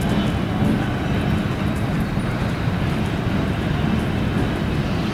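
Pakistan Railways diesel-electric locomotive HGMU 8220 running with a steady low rumble as it pulls slowly into the platform at the head of an arriving passenger train.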